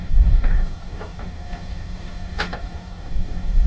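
Irregular light clicks and taps, about six over a few seconds, from a computer power-supply cable's plastic connector and wires knocking against the case and motherboard as it is worked into its socket.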